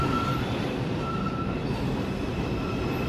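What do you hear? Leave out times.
New York City Subway train of R142-family cars pulling into an underground station: a steady loud rumble of wheels and traction motors on the rails.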